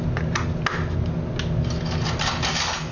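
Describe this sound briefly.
Knocks and clinks of a bowl and a plastic gallon milk jug being handled on a kitchen counter.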